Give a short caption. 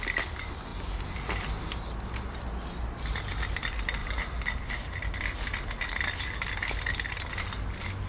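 Loop Colors aerosol spray paint can spraying in repeated on-and-off hisses of varying length as lines are painted onto a stone wall.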